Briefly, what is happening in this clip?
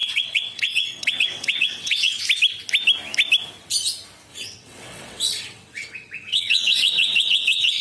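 Caged prinia (prenjak) singing.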